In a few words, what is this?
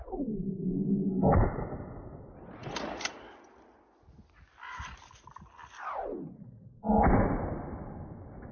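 shotgun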